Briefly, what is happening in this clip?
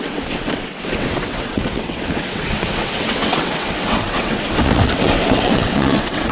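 Specialized Enduro Comp 2021 mountain bike riding a wet, muddy trail: wind rushing over the microphone, tyres working through mud, and a steady patter of rattles and knocks from the bike.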